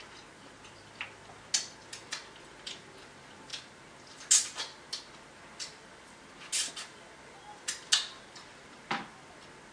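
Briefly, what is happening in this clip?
Wet mouth smacks and sucking clicks from a person eating a lemon wedge, a dozen or so short, irregular sharp clicks.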